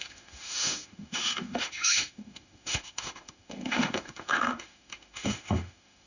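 A single sharp squeak that rises quickly in pitch, about two seconds in: the turntable's case rubbing against its polystyrene foam packaging insert as it is lifted out. Around it come rustles of the plastic wrap and a few light handling knocks.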